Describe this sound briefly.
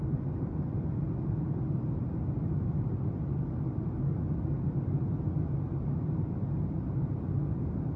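Jet airliner cabin noise in flight: the turbofan engines and rushing air heard from inside the cabin as a steady, unbroken low rumble with a faint hum over it.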